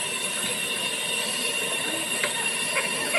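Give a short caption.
Recorded call of a Philippine trogon played back at a museum exhibit.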